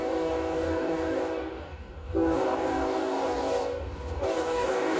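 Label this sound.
train horn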